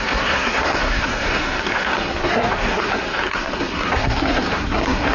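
Orbea Occam full-suspension mountain bike rolling down a rocky dirt singletrack: tyres crunching over dirt and stones, with irregular knocks and rattles from the bike as it hits rocks, the loudest about two and a half seconds in.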